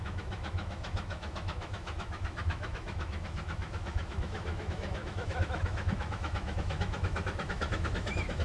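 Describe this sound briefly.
Steam locomotive working in the distance, its exhaust making rapid, even beats over a heavy low rumble.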